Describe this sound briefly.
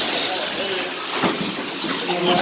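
A pack of electric RC short-course trucks racing, their motors giving a high-pitched whine that rises and falls as they accelerate.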